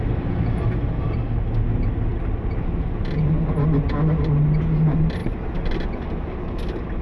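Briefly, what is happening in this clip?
Diesel engine and road noise of a heavy International rollback tow truck driving, heard from inside the cab as a steady low drone. The drone changes abruptly a few times, with a few sharp ticks later on.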